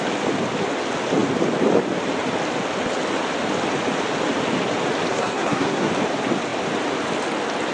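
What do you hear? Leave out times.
Steady rush of moving water mixed with wind.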